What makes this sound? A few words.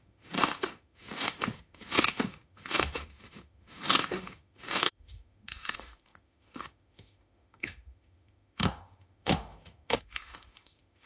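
slime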